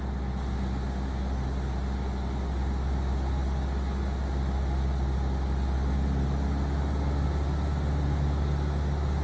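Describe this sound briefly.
Single-engine light aircraft in flight.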